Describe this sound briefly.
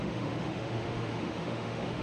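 Steady hiss with a low hum underneath, with no distinct knocks or other events.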